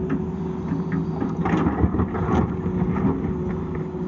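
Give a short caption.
Tata Hitachi crawler excavator's diesel engine running steadily under working load, with scattered knocks and clatter of the steel bucket on rock and loose stones.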